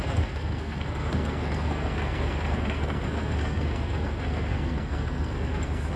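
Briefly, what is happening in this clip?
Large crowd applauding and cheering, a dense steady wash of noise over a continuous low rumble.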